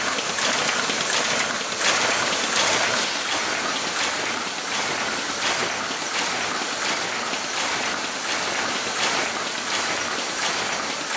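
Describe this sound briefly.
Stahl KD78 combination buckle-and-knife paper folding machine running: a steady mechanical whir and airy hiss with a quick, regular clicking as sheets feed through.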